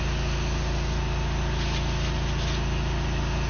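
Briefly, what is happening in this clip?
8 gpm pressure washer's engine running steadily under a high-pressure water jet hissing from the wand and spraying onto concrete steps.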